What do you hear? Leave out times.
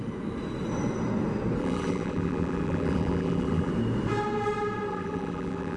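New York City subway D train running through the tunnel and into the station, with a steady rumble and spells of high-pitched wheel squeal on the curved track.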